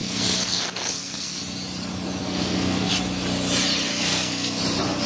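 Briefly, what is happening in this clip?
Compressed-air paint spray gun hissing in repeated bursts as the finishing coat is sprayed onto a truck body, over a steady low hum.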